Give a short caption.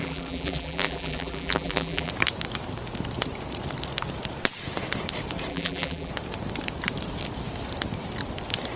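Wood campfire crackling: scattered, irregular sharp pops and snaps over a quiet background.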